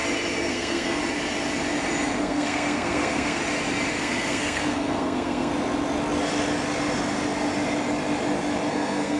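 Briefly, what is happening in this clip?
Foam-splitting machine running steadily while slicing memory foam into thin sheets.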